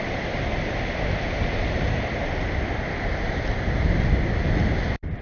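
Steady rush of whitewater river rapids, with wind buffeting the microphone. It cuts off abruptly about five seconds in, leaving quieter outdoor noise.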